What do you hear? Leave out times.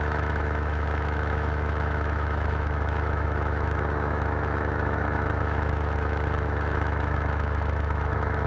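Powered paraglider's (paramotor's) engine and propeller running steadily at a constant, unchanging pitch in flight.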